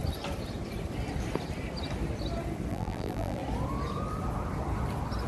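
Busy city street ambience with a steady low rumble of traffic. About halfway through, a siren wail rises and falls once.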